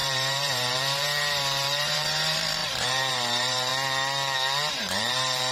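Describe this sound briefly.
Jonsered chainsaw running at high revs as it rips lengthwise through a jackfruit log.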